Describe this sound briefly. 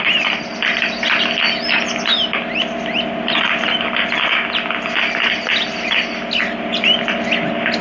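Small birds chirping and twittering over and over in quick short calls.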